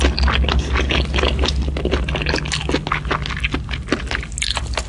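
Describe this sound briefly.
Close-miked chewing of raw scallop sashimi.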